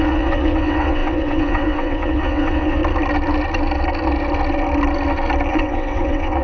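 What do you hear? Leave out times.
Riding noise from a camera mounted on a moving bicycle's frame: constant low wind rumble on the microphone with a steady droning hum from the tyres and drivetrain on asphalt.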